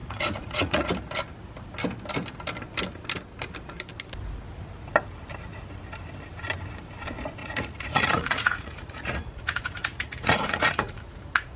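Small steel bolts and washers clicking and clinking in the fingers as the dust cover's 8 mm bolts are taken out, a rapid run of ticks at first, then sparser. Later come two louder scraping stretches as the rusty sheet-metal dust cover is worked off the steering knuckle.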